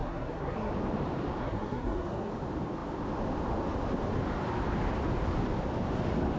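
Rushing whitewater churning around a river rapids ride raft, mixed with wind buffeting the microphone; the rush swells a little past the middle.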